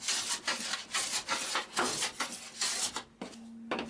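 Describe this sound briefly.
Hand plane shaving old white paint off a wooden tabletop in quick, repeated scraping strokes.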